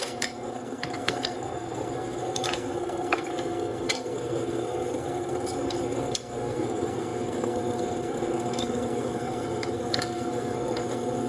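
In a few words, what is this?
bandsaw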